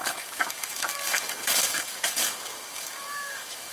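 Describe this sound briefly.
Irregular sharp clicks and knocks.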